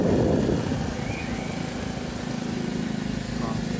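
Small motorcycle engine running steadily at low speed while riding, briefly louder in the first half second.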